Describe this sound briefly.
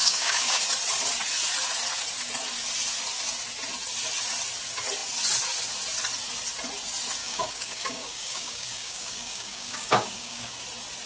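Raw shrimp sizzling in hot oil in a nonstick wok while a spatula stirs and scrapes them against the pan, with scattered clicks.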